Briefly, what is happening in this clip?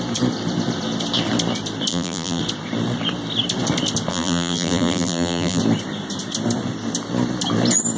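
Hummingbirds' wings humming as they hover and dart around a feeder, the hum swelling and fading.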